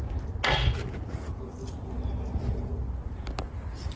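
A single sharp knock about half a second in, over a faint low hum, with a much fainter tick near the end.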